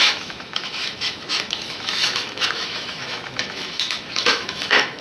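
Cardboard toy packaging being handled and pulled open: soft rustling and scraping, then a few sharp clicks near the end.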